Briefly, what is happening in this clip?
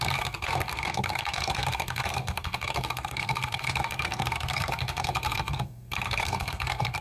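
Fast typing on a custom 60% mechanical keyboard with Kailh Box Brown tactile switches, thick PBT keycaps and a wooden case: a dense, continuous clatter of keystrokes.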